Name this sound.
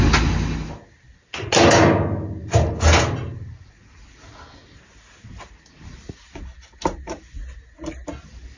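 cabinet door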